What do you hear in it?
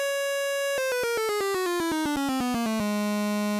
Sound effects > Other
gameOver HighPitch
High Pitch Game Over sound
computer, C64, game